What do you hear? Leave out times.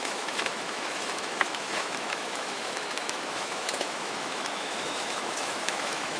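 Footsteps crunching through leaf litter and brushing through dense jungle undergrowth, with scattered crackles and twig snaps, over a steady hiss.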